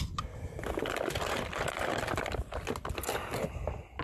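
Hands handling a pistol magazine, with a few sharp clicks, one just after the start and a quick cluster near the end, amid steady rustling of a sweatshirt sleeve close to the microphone.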